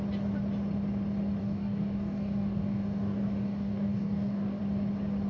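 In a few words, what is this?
bus engine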